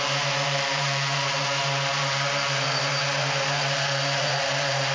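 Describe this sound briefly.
Hexacopter's electric motors and propellers whirring as it descends and hovers low to land.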